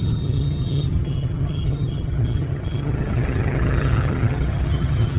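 Motorcycle riding along a wet road: a steady low rumble of engine and wind on the camera's microphone, with a hiss swelling about three and a half seconds in and a few short high-pitched beeping tones in the first half.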